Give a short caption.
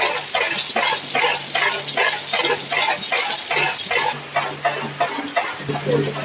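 Corn curls (Kurkure) extruder line running.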